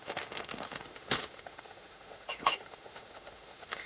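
Metal spoon clinking against a stainless steel soup pot: two sharp clinks about a second and a half apart, with lighter taps in between.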